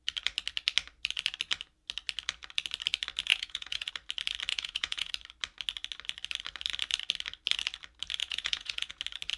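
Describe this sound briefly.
Steady typing on a Matrix Lab 8XV 2.0 Add tenkeyless mechanical keyboard with lubed, well broken-in Cherry MX Black Hyperglide linear switches, an aluminium top-mount plate and GMK keycaps: a dense stream of keystroke clacks with a few brief pauses.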